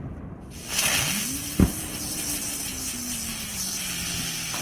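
A firework pops, then about a second later a bright aerial firework flare burns with a loud, steady hiss, under a low tone that rises and then slowly sinks in pitch. A single crack sounds about two seconds in.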